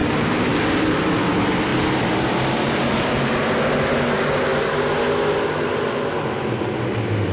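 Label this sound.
race car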